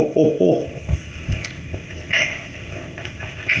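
A man taking a spoonful of cabbage soup and chewing it: a few short vocal sounds at the start, then soft chewing and mouth clicks, and an appreciative 'mmm' that falls in pitch near the end.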